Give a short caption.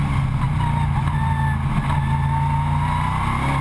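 Stock Car Brasil race car's V8 engine heard from inside the cockpit at racing speed, the revs climbing and dropping again and again with gear changes and braking.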